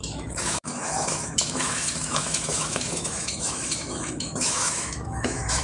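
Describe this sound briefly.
A spatula stirring thick dal fry with fresh cream in a metal kadai.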